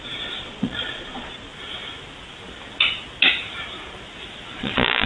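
Pie dough being shaped by hand: mostly quiet, with a few faint clicks, then a dull thud about five seconds in as the dough ball is set down on a wooden cutting board.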